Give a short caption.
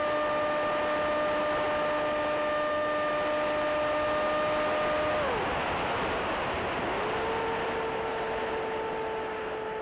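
Electric motor and propeller of an RC flying wing, heard from a camera on the airframe over heavy wind rush.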